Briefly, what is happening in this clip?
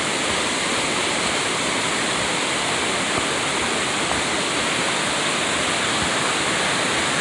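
Mountain stream rushing over boulders and small cascades, a steady, unbroken rush of water with a few faint ticks.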